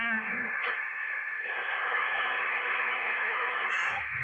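Steady hiss held to a narrow middle band, with a sharp click about a second in and a quick run of clicks near the end.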